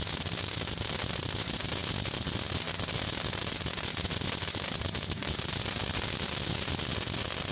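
Brothers Fireworks 'Oversize Load' ground fountain burning at full output: a steady, loud spraying hiss of sparks thick with rapid crackling.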